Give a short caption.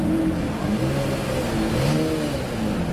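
Porsche Carrera GT's V10 engine idling steadily.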